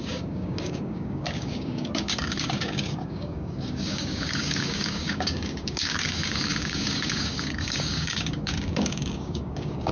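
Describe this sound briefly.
Spray-paint cans hissing in short bursts.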